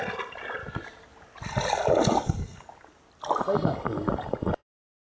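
Water sloshing and splashing in pond shallows as a fishing net is hauled in, in three short bouts, with voices in the background. The sound cuts off abruptly near the end.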